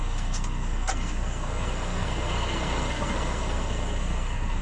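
Scania R420 tractor unit's six-cylinder diesel idling steadily, a low even hum heard from inside the cab.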